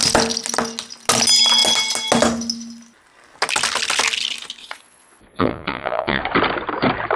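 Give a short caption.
A car tyre rolling over objects and crushing them.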